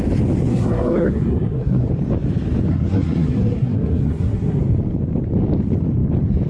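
Wind buffeting the microphone, a steady low rumble. About half a second in, a person shouts once, briefly.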